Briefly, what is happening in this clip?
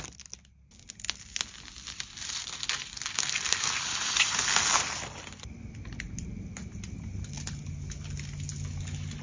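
Clear protective plastic film being peeled off a PC case's clear panel: a crackling, tearing peel in several stretches with short pauses, the loose film crinkling in the hand.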